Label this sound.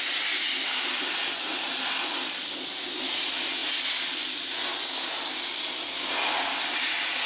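media blaster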